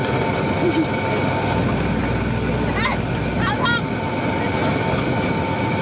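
Motorized sugarcane juice press running, its rollers crushing cane: a steady mechanical rumble with a constant whine.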